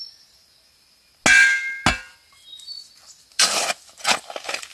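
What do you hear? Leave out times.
Sharp, ringing strikes of a tool hitting wood or bamboo, coming in three pairs.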